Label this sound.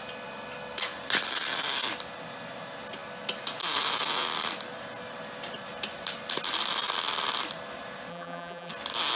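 MIG welder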